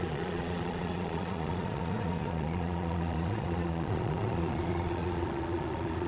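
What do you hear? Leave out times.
Radio-controlled construction models' electric motors and hydraulic pump whining steadily at a constant pitch, with a lower rumble that swells and fades.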